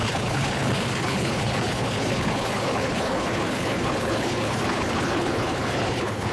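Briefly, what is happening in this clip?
CSX freight train passing: a diesel locomotive engine's steady low drone under loud, continuous rushing noise.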